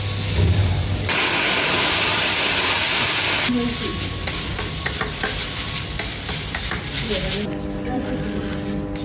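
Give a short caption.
Food sizzling on a steel teppanyaki griddle.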